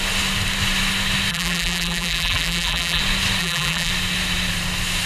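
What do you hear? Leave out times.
Jet ski engine running at speed.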